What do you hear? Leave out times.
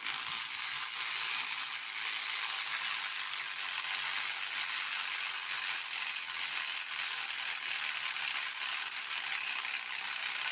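3D-printed plastic clockwork motor.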